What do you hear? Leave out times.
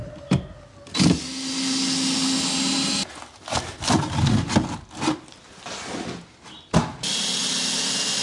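Knocks and clatter.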